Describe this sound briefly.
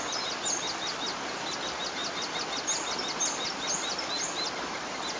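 Steady rush of a waterfall with songbirds calling over it.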